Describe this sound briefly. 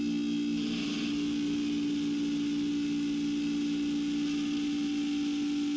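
Amplified, heavily distorted electric guitar and bass holding a steady, sustained drone through the amps.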